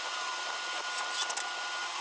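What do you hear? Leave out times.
Light handling noise as a 2x4 pine apron and a cordless drill are set against a table leg.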